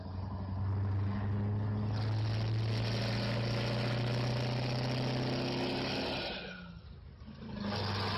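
Scania R-series truck engine with a straight-piped exhaust pulling under load, a loud, steady deep note. Near the end the throttle drops off and the note falls away for about a second, then it comes back on load at full level.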